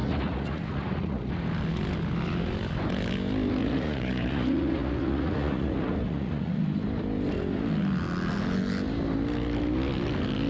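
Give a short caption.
Motocross motorcycle engine revving up and falling back again and again under racing throttle, with a steady low rumble of wind on the microphone.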